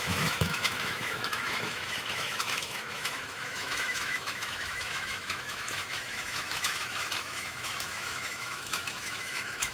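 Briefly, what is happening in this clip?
Battery-powered Plarail toy train running on plastic track: a steady motor whine with rattling and clicking of the wheels and coupled cars over the track joints.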